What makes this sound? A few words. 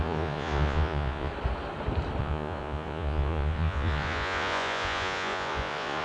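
ocean waves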